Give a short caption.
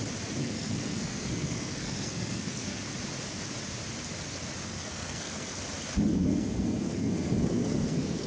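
Thunderstorm: heavy rain pouring steadily.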